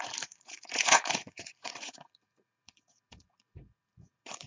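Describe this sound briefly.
Foil wrappers of football trading card packs (2020 Panini Legacy) being torn open by hand, a crinkly ripping in several spells with pauses between.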